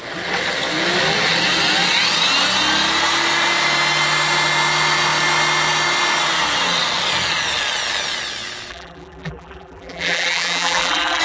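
Electric drill boring pilot holes into a stucco wall. The motor speeds up, runs steadily for several seconds, slows and stops; after a brief pause it starts again and runs on to the end.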